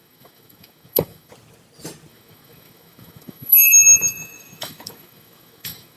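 Metal hand tools being handled on a car floor: a sharp knock about half a second in, then a bright metallic clink about three and a half seconds in whose ring dies away within a second.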